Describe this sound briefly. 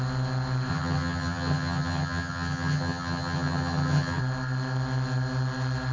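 Quadcopter's electric motors and propellers humming steadily, recorded close by the onboard camera.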